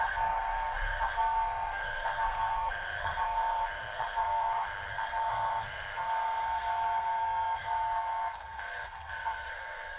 Kaliningrad, Russia, underwater pump
hydrophone in the water in hope to hear some living creatures. all what I heard was some pump working